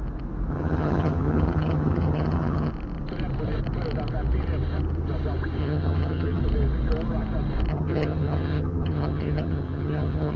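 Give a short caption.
Car cabin noise while driving slowly in city traffic: low engine and tyre rumble that swells and eases a few times as the car moves along.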